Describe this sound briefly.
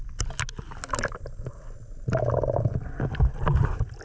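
Water sloshing and gurgling around a camera held just at the surface in shallow seawater, heard partly underwater as a muffled rumble. It comes in irregular surges with the camera's movement.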